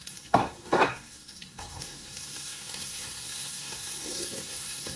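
Sliced peppers and onion frying in hot oil in a non-stick pan: two sharp knocks about half a second and a second in, then a steady sizzle that slowly grows louder.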